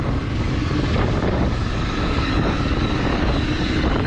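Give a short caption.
Honda CBR300R's single-cylinder engine running under way, its pitch climbing and dropping a few times with the revs. Heavy wind buffeting on the microphone.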